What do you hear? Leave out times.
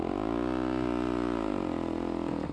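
Yamaha dirt bike engine revving up and back down under clutch as the running bike is walked up a loading ramp into a pickup bed.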